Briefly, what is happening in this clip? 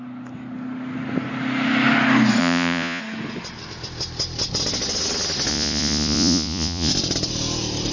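A car's engine running and passing by, in two clips.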